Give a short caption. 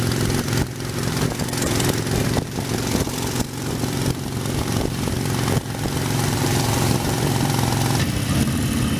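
Harley-Davidson Sportster 72's air-cooled 1200 cc V-twin running steadily while being ridden.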